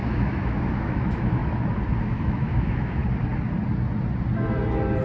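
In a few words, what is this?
train horn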